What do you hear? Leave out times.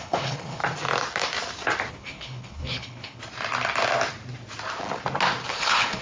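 Soft rustling and brushing of paper as a hardback picture book is handled.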